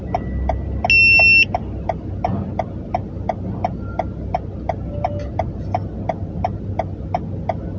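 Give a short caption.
A car's turn-signal or hazard-light relay ticking steadily inside the cabin while the engine idles with a low hum.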